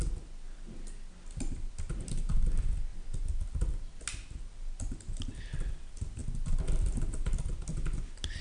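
Computer keyboard typing: irregular, scattered keystroke clicks as a line of code is entered.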